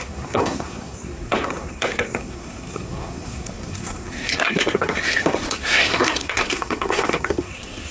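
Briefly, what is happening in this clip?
Boiled mutton bone pieces knocking and clattering onto a large metal tray: a few single knocks.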